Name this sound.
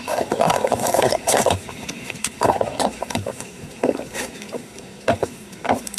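tools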